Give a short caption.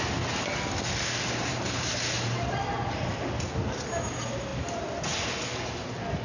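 Store ambience picked up by a moving handheld phone: rustling handling noise and occasional knocks over indistinct background voices and a steady low hum.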